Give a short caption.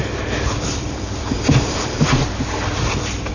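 Hands kneading potato gnocchi dough on a floured benchtop: faint pressing and rubbing with a few soft thumps.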